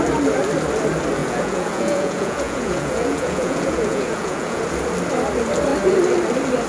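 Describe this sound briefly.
Heavy rain falling steadily on paving and grass, a continuous even patter without a break.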